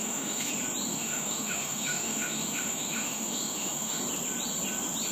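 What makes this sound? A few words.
insects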